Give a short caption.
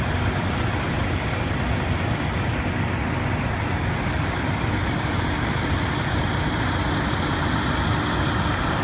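Diesel truck engines idling steadily.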